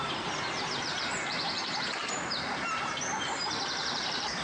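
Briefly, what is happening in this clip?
Egrets calling: short calls at irregular intervals.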